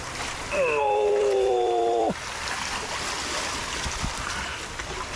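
Sea waves washing and splashing among the breakwater rocks, a steady watery hiss. About a second in, a held, slightly falling tone lasts about a second and a half and cuts off sharply; a couple of low thumps follow near the four-second mark.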